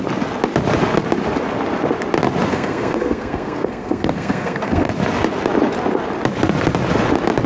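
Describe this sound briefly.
Aerial firework shells bursting in a rapid, dense run of bangs and crackling star effects.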